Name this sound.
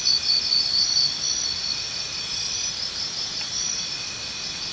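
insect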